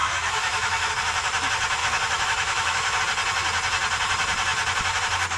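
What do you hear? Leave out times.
Off-road Jeep TJ's engine idling low and steady.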